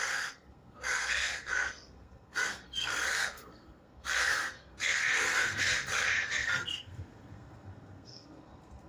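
Crows cawing in a string of repeated calls, alarm calls mobbing an owl that has caught a bird. The calls die away near the end.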